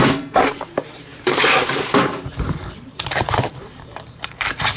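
Hands handling a small cardboard trading-card box and its cards: a run of clicks and knocks, with a longer scraping rustle about one and a half to two seconds in as the box is slid open.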